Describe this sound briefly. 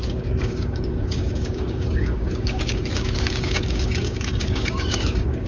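Persian kittens mewing.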